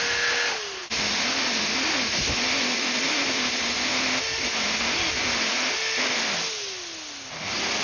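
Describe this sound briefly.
Electric drill boring through a brass knife guard clamped in a vise, opening the slot for the blade's tang.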